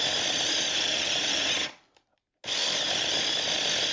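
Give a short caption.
Bei & Hong 6-inch 21-volt cordless mini chainsaw cutting into a hard, semi-seasoned log, its electric motor and chain running with a steady high whine.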